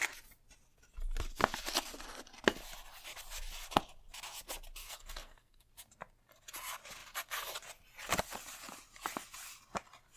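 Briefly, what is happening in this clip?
A sheet of paper being folded by hand into a paper airplane: rustling and sliding against a cutting mat, with crisp creases pressed down and many short, sharp ticks as the paper is handled.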